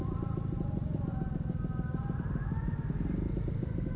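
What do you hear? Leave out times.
Vespa PX 150's two-stroke single-cylinder engine running through a DRC Victory racing exhaust, a steady loud exhaust note without a break.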